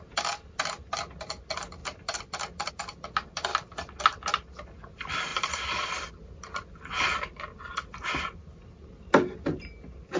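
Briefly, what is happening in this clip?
Chopsticks tapping and scraping against a plastic food container.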